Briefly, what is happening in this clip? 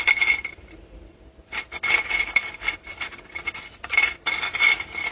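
Small crunchy butter cookies pushed and shuffled by hand across a ceramic plate: bursts of light scraping and clicking, with a faint high ring under them.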